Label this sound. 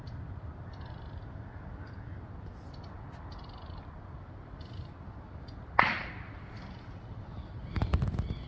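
outdoor ambience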